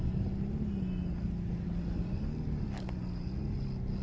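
A vehicle running with a steady low drone that rises and falls slightly in pitch, over a heavy low rumble. A single sharp click about three seconds in.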